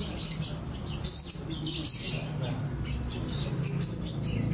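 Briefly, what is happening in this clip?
Many caged lovebirds chirping and squawking at once: a dense, high-pitched, irregular chatter.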